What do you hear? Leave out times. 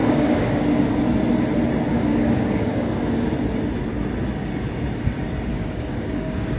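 Freight train hauled by two WAG-9HC electric locomotives passing: a steady hum and rumble as the locomotives go by, easing into the rolling of the wagons.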